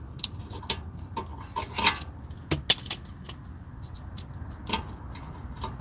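Torx socket on a steel extension clicking and tapping against a brake caliper as it is worked onto the lower guide bolt: scattered, irregular sharp metallic clicks, the loudest a little past halfway.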